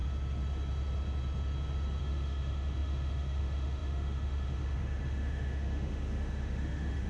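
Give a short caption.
Helicopter cabin noise in level flight: a loud, steady low drone from the rotor and engine, with several thin, steady high whining tones from the turbine held over it.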